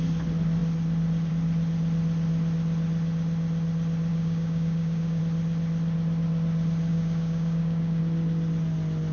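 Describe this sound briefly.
Backhoe diesel engine running steadily as its boom carries a suspended air-conditioning unit.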